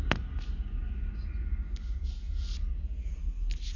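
Low, steady rumble of distant jet aircraft at the airport, heard through a hotel window. There is a sharp click about a third of a second in, and two short rubbing noises in the second half as the phone is handled against the window frame.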